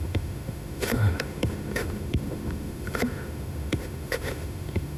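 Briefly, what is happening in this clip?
Stylus tips tapping on a tablet screen: a scatter of irregular light taps and clicks.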